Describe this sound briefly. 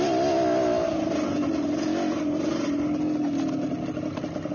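Dirt bike engine running under a rider.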